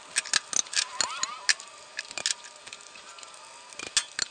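PVC pipes and push-fit fittings clicking and knocking as they are handled and fitted together on a timber workbench, in many light, irregular knocks.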